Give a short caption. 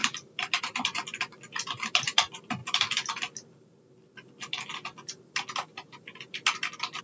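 Typing on a computer keyboard.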